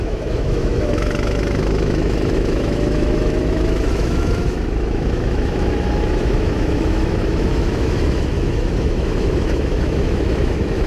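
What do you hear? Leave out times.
Go-kart engine heard from on board while racing, running loud and steady, its pitch rising and falling repeatedly as the throttle opens and closes.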